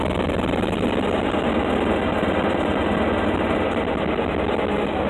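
The 1979 Ford F-350's 390 V8 is held at raised revs, driving the PTO hydraulic pump that raises the dump bed. It makes a loud, steady mechanical noise with a fast rattle running through it. The PTO shaft's worn-out centre hanger bearing lets the shaft flop around.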